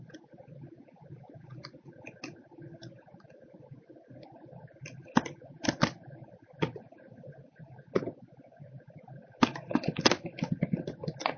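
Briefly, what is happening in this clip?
Keystrokes on a computer keyboard as text is typed: sharp clicks in three short bursts with pauses between them.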